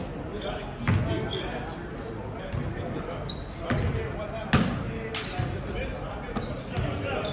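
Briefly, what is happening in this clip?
A basketball bouncing on a gym floor during a game, a string of irregular thuds, with players' voices calling out. All of it echoes in a large hall.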